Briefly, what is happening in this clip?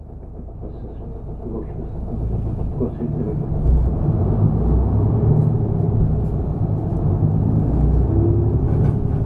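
Low engine and road rumble inside a Nishitetsu city bus on the move.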